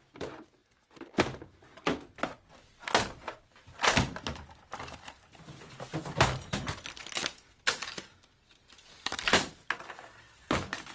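Paper-wrapped parcels being handled and tossed aside: a string of irregular thuds and paper rustles.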